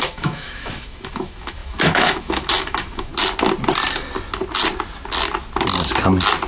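Hand ratchet clicking in short irregular runs as it turns a small bolt out of a generator's plastic housing.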